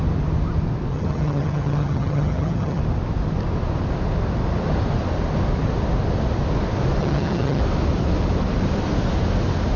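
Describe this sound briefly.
Heavy surf breaking on a rocky shore: a steady, unbroken rush of waves and whitewater, with wind buffeting the microphone.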